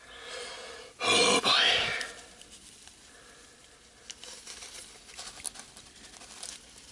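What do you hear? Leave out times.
Small plastic model-kit parts handled and pressed together, with faint scattered clicks and rubbing as a piece is forced into a tight hole.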